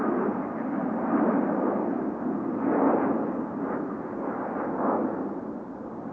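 Jet airliner's engines heard from the ground as it passes, a loud, rough rumble that swells twice and eases off near the end.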